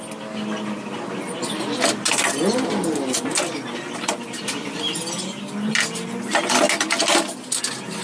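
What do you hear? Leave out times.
Scattered knocks and clicks of a small wooden slatted swing seat and its rope being handled and adjusted on a wooden workbench, with a faint steady low hum underneath.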